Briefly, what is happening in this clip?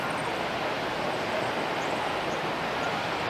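Steady outdoor background noise, an even rushing hiss with no distinct source.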